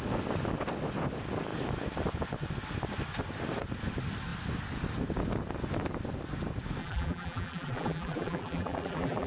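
Wind blowing across the microphone of a camera carried on a bicycle ridden at race speed: a steady low rush with irregular gusts and buffets.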